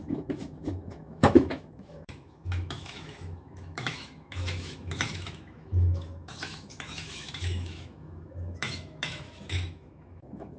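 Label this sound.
kitchen utensils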